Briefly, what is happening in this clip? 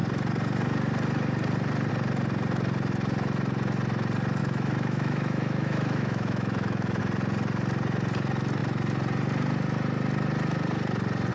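Small quad bike's engine running at low road speed, its pitch dipping and picking up again a couple of times as the throttle eases and opens.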